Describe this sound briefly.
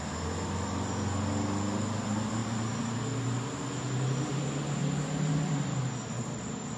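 1977 American LaFrance 1500/500 fire engine's engine pulling away and accelerating.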